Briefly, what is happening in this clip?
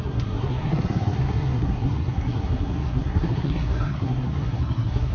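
Motorcycle engine running at a steady cruise under way through town traffic, with road and wind noise.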